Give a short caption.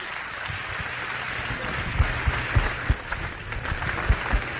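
Large auditorium audience applauding steadily, a dense wash of many hands clapping, with occasional louder claps standing out.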